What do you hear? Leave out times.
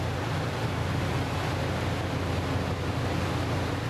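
Steady rush of churning water in the wake of the passenger motor vessel M/S Ramsö under way, over a low steady hum from the boat's engine, with wind on the microphone.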